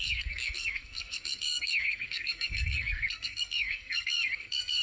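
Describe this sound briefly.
A dense, continuous chorus of small birds chirping and twittering.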